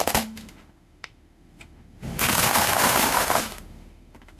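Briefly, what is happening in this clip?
Car tyre rolling over and crushing objects.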